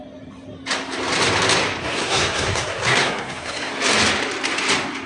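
Sheet of butter paper rustling and crackling as it is handled, starting about half a second in and going on in uneven surges.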